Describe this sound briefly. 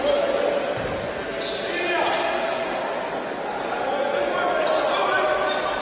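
Basketball game in a large gym: the ball bouncing on the hardwood floor and players' and coaches' voices echoing in the hall.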